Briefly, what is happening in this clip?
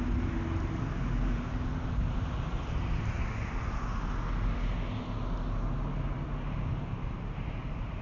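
Street traffic: a steady low rumble.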